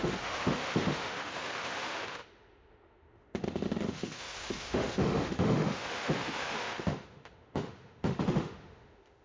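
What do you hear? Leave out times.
A Funke Czesc compound firework cake firing: a rapid series of launch shots and bursts, with long stretches of dense crackling from the gold crackle stars.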